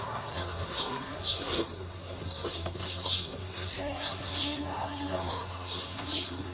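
Small birds chirping faintly: short falling chirps, often in pairs, at about two a second, over a faint low steady hum.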